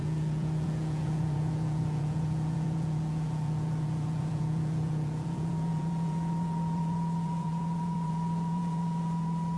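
Motorboat engine running steadily at towing speed, a constant hum with a thin higher whine that rises a little about halfway through, over the hiss of wind and churning wake water.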